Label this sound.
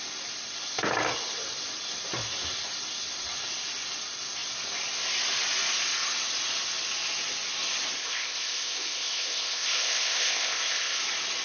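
frying fish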